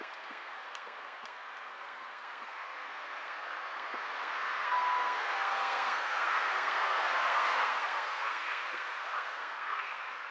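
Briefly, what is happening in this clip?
Train running on the line through the station.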